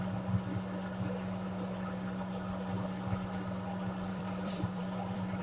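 A steady low hum, with a brief hiss a little before five seconds in and a few faint ticks.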